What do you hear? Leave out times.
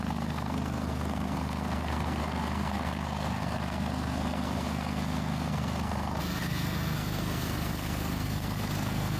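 Sikorsky S-97 Raider compound helicopter hovering low, its coaxial main rotors and rear pusher propeller running with a loud, steady low beat over turbine noise.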